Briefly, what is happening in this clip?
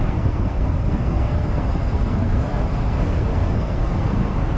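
Car driving at a steady pace: a constant low rumble of road and engine noise.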